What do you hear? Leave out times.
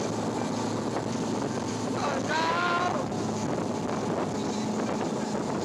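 Motorboat running steadily at speed, its engine hum under the rush of the wake and wind buffeting the microphone.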